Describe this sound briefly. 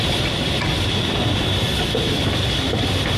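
Narrow-gauge passenger coaches rolling slowly along the track: a steady low rumble with a few irregular sharp clicks from the wheels on the rails, and a steady thin high tone over it.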